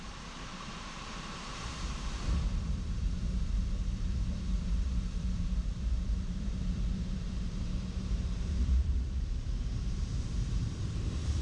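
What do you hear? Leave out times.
Automatic car wash running, heard from inside the car: a steady low rumble of machinery.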